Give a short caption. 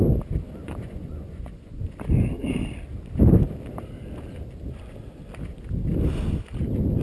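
Wind buffeting a body-worn microphone in irregular low rumbling gusts, with footsteps on a gravel road underneath.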